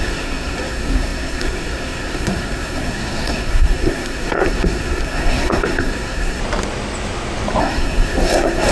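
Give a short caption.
Scattered faint clicks and knocks of small parts and hand tools being handled while a part is worked back into place.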